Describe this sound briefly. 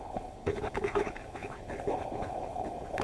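Loud, distorted wind and handling noise on a small camera microphone, a rumbling rush with scattered knocks and rustles.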